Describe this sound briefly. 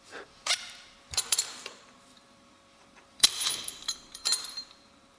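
Small steel parts clinking: a bolt, washers and a drilled steel plate bracket knocked together while being handled, in a few sharp clinks that ring briefly.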